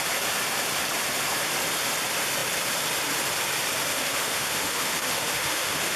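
A small waterfall cascading over rocks into a stream: a steady, even rush of water.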